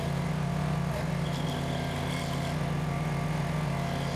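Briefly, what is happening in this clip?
Barreto 30SG stump grinder's engine running steadily under load while its hydraulically driven cutter wheel grinds into a stump, sweeping side to side.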